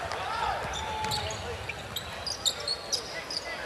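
A basketball being dribbled on a hardwood court during play, with faint voices in the arena. There are a few short high squeaks in the second half.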